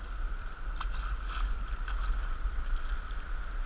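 Steady rush of moving river water around a canoe running a riffle, with a low rumble of wind on the microphone. A few faint paddle splashes come about one to one and a half seconds in.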